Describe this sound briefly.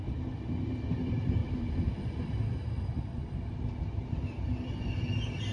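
A train running through a railway station with a steady, loud rumble of wheels on track.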